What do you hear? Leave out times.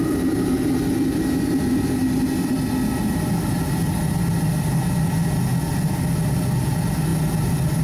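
Home-built oil-fired foundry furnace running on jet A fuel, the burner and its blower giving a steady roar while the fuel mixture is being tuned.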